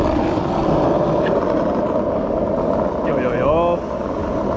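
Loud steady noise, heaviest in the low and middle range, that starts abruptly just after the start, with a short bit of a man's voice about three seconds in and speech beginning near the end.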